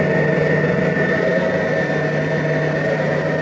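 Steady electrical hum and whir from a bench amplifier test rig, with a faint steady high-pitched whine, while a class-D power amplifier runs at around 900 W output into a test load.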